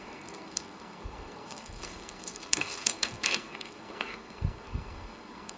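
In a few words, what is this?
watch bracelet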